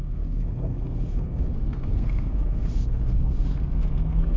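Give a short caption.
Jeep Wrangler TJ driving on a paved road, heard from inside the cab: a steady low engine and road rumble.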